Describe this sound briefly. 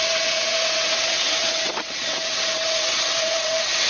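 Amphibious all-terrain vehicles running across snow.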